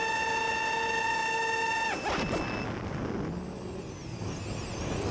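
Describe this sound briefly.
FPV drone's electric motors whining steadily at a high pitch.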